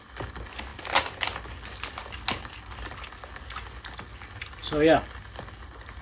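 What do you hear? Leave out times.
Large potato chips being bitten and chewed.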